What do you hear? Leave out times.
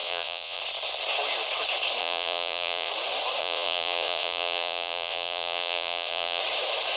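Steady static hiss from a weather radio receiver, with no voice coming through: the sign of a weak or lost signal.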